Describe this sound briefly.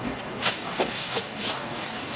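Thin plastic carrier bag being handled, crinkling and rustling in short, irregular crackles.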